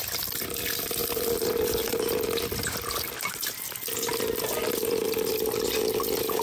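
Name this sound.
hose water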